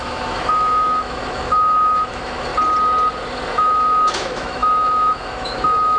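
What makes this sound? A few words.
backup alarm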